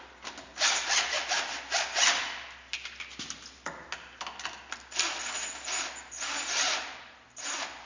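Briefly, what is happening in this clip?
Cordless drill running in several bursts.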